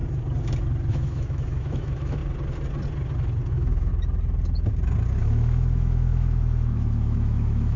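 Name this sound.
tractor engine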